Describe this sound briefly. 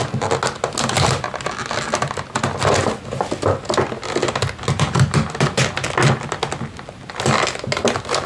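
Thin plastic blister pack crinkling and crackling as a knife blade cuts along its edge.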